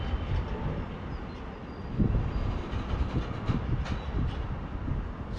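Train moving on the track: a steady low rumble with a few wheel clicks and faint squealing. A short burst of hiss comes near the end.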